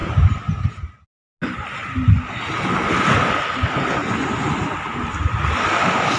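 Beach ambience: waves washing on the shore and wind on the microphone, with a faint steady high tone underneath. The sound cuts out for a moment about a second in, then comes back.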